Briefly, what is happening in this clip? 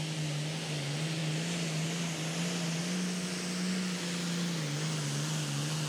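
Super Farm pulling tractor's turbocharged diesel engine running loud at full throttle under heavy load while dragging the weight sled.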